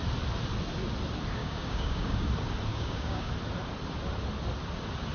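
Steady outdoor background noise: a low rumble with a faint hiss above it, the kind of distant traffic and wind ambience picked up by a small camera microphone.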